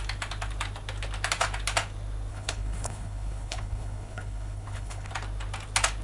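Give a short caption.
Typing on a computer keyboard: irregular bursts of keystrokes, over a steady low hum.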